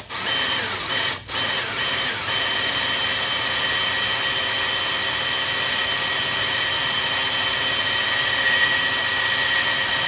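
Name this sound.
drill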